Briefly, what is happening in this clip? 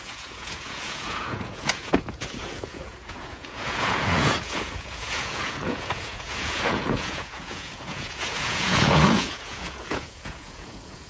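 Wet Ajax cleanser paste squeezed and squished by rubber-gloved hands.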